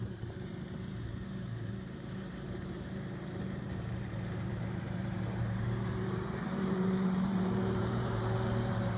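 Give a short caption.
Scag Tiger Cat II zero-turn mower with bagging system, its engine running steadily with a rushing noise from the bagger.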